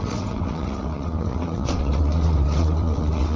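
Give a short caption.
LiAZ-5292 city bus heard from inside the passenger cabin while driving: a steady low engine and road drone with light clicks and rattles.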